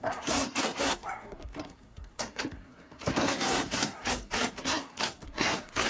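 Cordless impact driver rattling in a string of short trigger bursts, backing the bolts out of a seat's mounting brackets.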